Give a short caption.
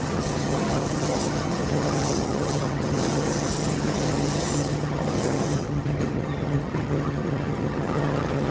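An 81-717.5 Moscow Metro train running at speed through a tunnel, heard from inside the passenger car.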